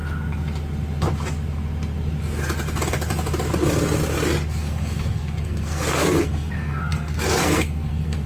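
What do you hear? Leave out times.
Cardboard being handled, rustled and scraped in short strokes, with a few sharp clicks, over a steady low hum.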